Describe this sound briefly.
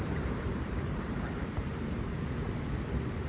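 Mute swans feeding with their heads under the water: scattered small splashes and sipping clicks from their bills at the surface, over a steady low background rumble and a thin steady high whine.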